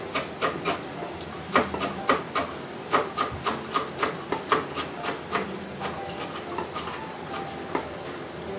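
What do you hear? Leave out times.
Kitchen knife chopping on a wooden cutting board.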